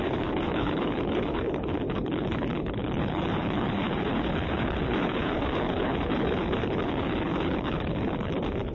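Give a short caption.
Steady rushing roar of a fast toboggan run: wind buffeting the camera microphone together with the wooden sledge's runners scraping over packed snow.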